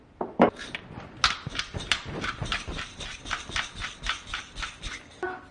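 Thick lentil and tomato sauce simmering in a pot, its bubbles popping in an irregular series of short pops, about three or four a second.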